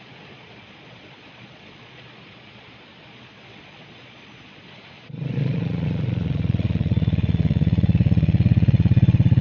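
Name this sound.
motorcycle engine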